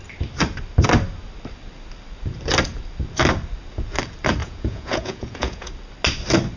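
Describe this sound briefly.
Footsteps of rubber boots on dirt ground.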